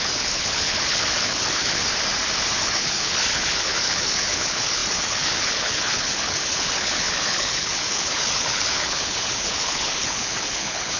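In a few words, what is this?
welding arc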